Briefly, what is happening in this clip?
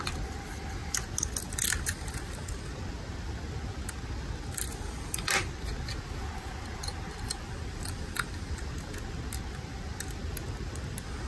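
Lock pick and tension tool working inside a Miwa U9 lock cylinder: faint, scattered small metallic clicks and ticks.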